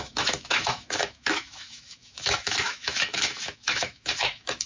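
Oracle cards being shuffled by hand: a run of quick, irregular card flicks and rustles, with a pause of about a second midway.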